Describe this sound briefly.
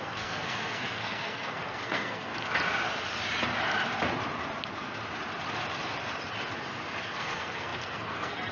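Norfolk Southern double-stack intermodal well cars rolling past at speed, their wheels running steadily on the rails.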